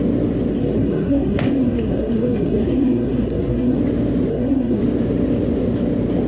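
Granulated sugar pouring steadily from a bag into a bucket of warm grain wash, a soft hiss over a steady low hum. One light click about one and a half seconds in.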